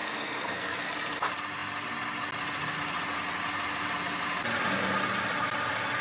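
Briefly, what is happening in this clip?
Metal lathe running steadily, its motor and gearing humming while the cutting tool works the face of a rusty steel coupling plate.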